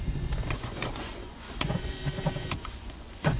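Electric headrest height-adjustment motor of a Mercedes-Benz W202 running, driving the headrest through its small rack and pinion, with a low hum and a few sharp clicks.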